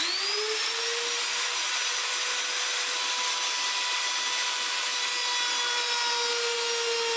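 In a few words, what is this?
router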